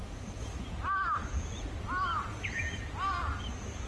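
A crow cawing three times, about a second apart.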